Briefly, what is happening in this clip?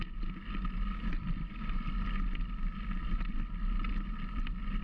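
A motor running at a steady, unchanging speed, with wind rumbling on the microphone.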